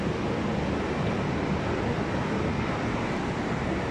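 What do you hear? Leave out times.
Steady low rumble of a large railway station's ambience, an even noise with no single event standing out.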